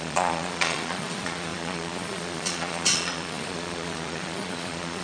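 Four sharp metallic clinks and knocks, in two pairs in the first part, as a new driveshaft and its center support bearing bracket are worked into place, over a steady shop hum.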